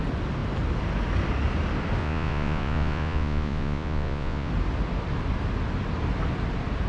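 Steady city street ambience: a continuous low rumble of road traffic, with no distinct events standing out.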